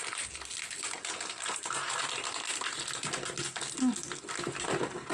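The plastic wrapper of a small cookie pack being torn open and crinkled by hand: a dense, irregular run of small crackles.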